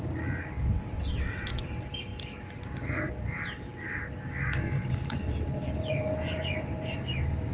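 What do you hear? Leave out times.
Birds calling outdoors.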